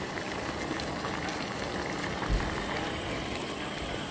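A pot of liquid bubbling steadily at a boil, with a single dull knock about two and a half seconds in.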